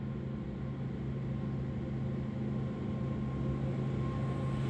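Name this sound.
train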